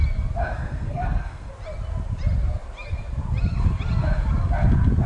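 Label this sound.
puppy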